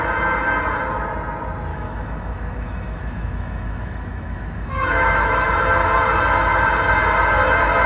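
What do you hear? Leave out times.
Diesel freight locomotives approach with a low rumble that grows louder. The lead unit's Nathan P5 five-chime horn sounds two long blasts for a grade crossing.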